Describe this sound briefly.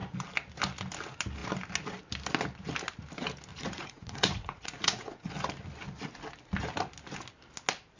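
Thick blue slime squeezed and kneaded by hand, giving a dense run of sharp crackling clicks and wet pops.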